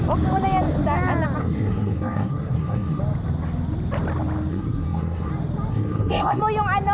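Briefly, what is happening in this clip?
High children's voices chattering and calling over a steady low rush of wind and water.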